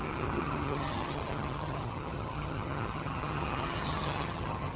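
Street traffic with a steady low rumble; a passing vehicle's tyre and engine noise swells and fades about three and a half seconds in.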